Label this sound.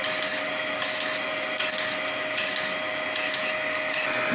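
3D printer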